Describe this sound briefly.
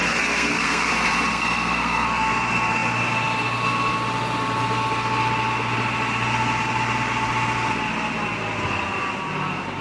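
Green corn stalk crusher running at full speed: a loud, steady machine din with a high, constant whine from its spinning cutter and blower.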